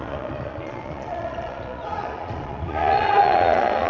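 Handball game sounds in a sports hall: a ball bouncing and faint voices, then about three seconds in the spectators break into loud shouting as a shot is fired at the goal.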